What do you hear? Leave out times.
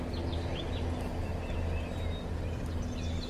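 Kimchi jjigae simmering in a small pan: many small bubbles popping in quick irregular ticks over a steady low hum.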